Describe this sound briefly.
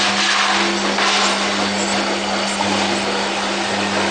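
Front-loading washing machine running through a wash cycle: a steady motor hum.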